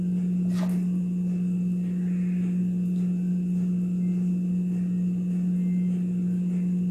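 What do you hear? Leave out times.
A steady low hum.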